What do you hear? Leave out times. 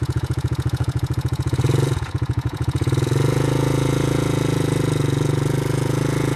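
Yamaha Moto-4 quad's single-cylinder engine running steadily under way.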